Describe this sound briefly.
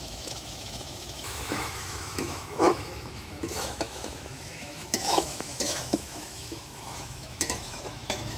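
Chicken pieces and fried spice paste sizzling in oil in a metal pot while a steel spatula stirs them.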